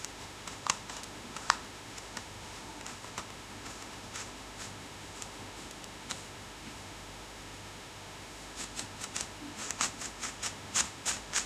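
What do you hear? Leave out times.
3D-printed plastic mechanical iris turned by hand, its ring and leaf blades clicking and scraping as the aperture opens and closes.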